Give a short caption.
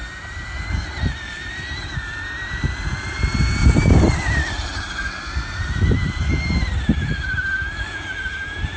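Electric RC monster truck driving on asphalt: its motor and drivetrain whine steadily, rising and falling in pitch as the throttle is worked, over uneven tyre rumble and knocks.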